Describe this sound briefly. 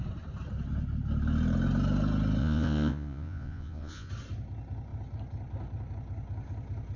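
Heavy diesel engine of construction machinery working, its pitch rising and falling under load.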